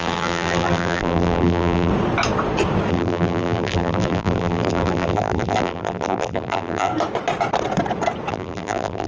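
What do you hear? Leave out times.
Food sizzling in hot oil in an aluminium pan. The sizzle starts loud just as ingredients go in and slowly dies down.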